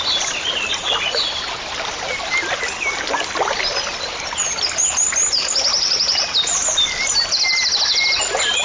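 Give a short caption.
Several small birds chirping and calling.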